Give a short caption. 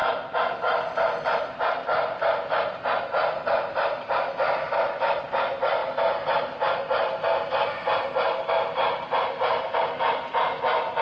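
Model steam locomotive's sound decoder chuffing in a quick, steady rhythm through its small onboard speaker as the engine hauls a train.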